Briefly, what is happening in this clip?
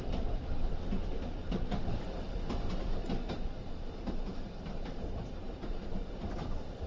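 A train running on rails: a steady low rumble with frequent irregular clicks from the wheels on the track.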